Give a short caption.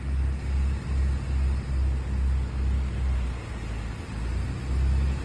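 Propeller aircraft engine droning steadily, heard from inside the cabin, with a regular throbbing beat in the drone.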